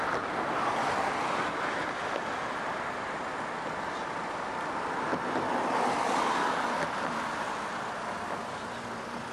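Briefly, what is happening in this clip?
Steady road traffic noise that swells and fades several times as vehicles pass.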